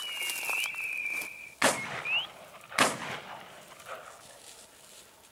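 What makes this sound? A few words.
shotgun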